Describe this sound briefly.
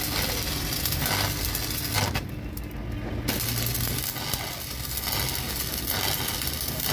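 Stick (arc) welding on a cracked steel truck rim: the electrode's arc crackles and sizzles in runs.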